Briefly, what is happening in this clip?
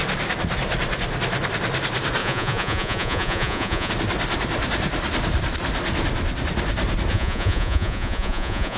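Steam locomotive whistle of Union Pacific 844 sounding a chord of several tones in three long blasts.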